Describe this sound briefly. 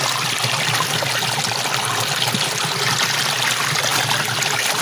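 Water rushing and swirling steadily in a whirlpool vortex.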